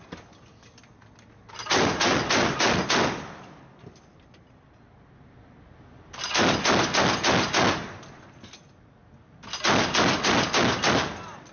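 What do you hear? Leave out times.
Mk 38 25 mm naval gun, an M242 Bushmaster chain gun, firing on automatic in short bursts of several rounds each.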